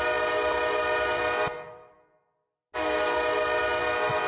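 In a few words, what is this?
goal horn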